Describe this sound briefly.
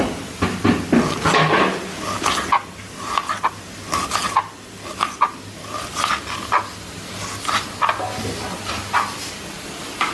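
Kitchen knife slicing an onion on a plastic cutting board: irregular sharp knocks of the blade striking the board.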